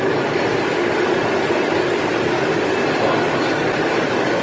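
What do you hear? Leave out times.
Electric carrot washing and peeling machine running steadily: a continuous loud mechanical churn of the machine mixed with water spraying onto the carrots as they tumble in the trough.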